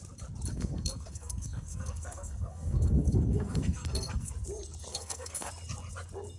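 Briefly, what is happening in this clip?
Dogs play-fighting at close range.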